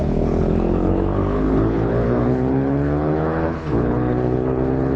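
Motorcycle engine accelerating hard, its pitch climbing steadily, with a quick gear change about four seconds in before it pulls and climbs again.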